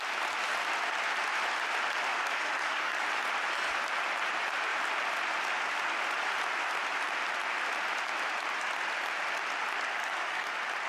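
A large arena audience applauding in a steady, sustained round of clapping.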